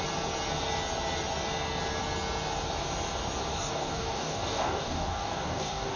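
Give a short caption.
A steady machine hum holding a few fixed tones.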